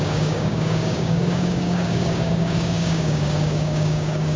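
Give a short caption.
Yamaha 250 SHO V6 outboard pulling a bay boat up onto plane, running at a steady drone with wind buffeting the microphone and water rushing along the hull.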